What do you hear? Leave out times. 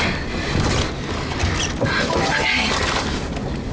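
Irregular soft knocks and taps.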